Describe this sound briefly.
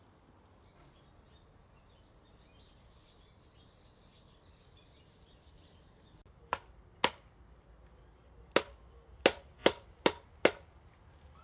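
Carved wooden mallet striking wooden sawhorse legs to drive them into auger-drilled holes.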